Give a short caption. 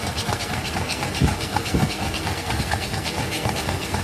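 Pug panting rapidly and steadily while in labour, with a few brief soft knocks from movement.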